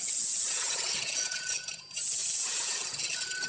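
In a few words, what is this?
packing machine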